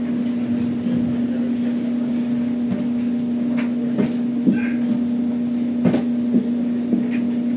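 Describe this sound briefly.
Steady low electrical hum, with faint scattered knocks and bumps of a person shifting on a carpeted floor and an exercise ball.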